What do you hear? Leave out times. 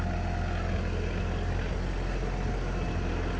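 Compact tractor engine running steadily at an even speed, a deep constant drone with a faint steady whine above it, while the tractor powers a rear-mounted post hole auger.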